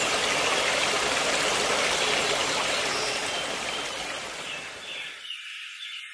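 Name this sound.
stream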